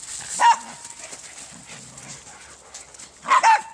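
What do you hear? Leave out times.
Poodles barking during play.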